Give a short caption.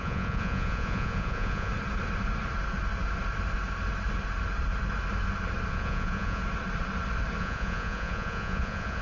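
A motor boat's engine running steadily under way, a constant drone with a steady higher tone above it, along with the rush of water against the hull.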